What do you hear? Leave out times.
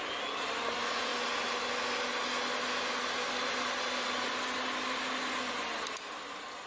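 Ridgid 300 pipe threading machine starting up and running, spinning the pipe while the cone reamer takes the inside burr off the cut end.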